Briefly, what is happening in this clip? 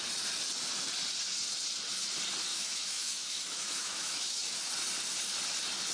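Steady rushing noise of a moving steam-hauled train, heard through an open carriage window: wheels on the track and air rushing past.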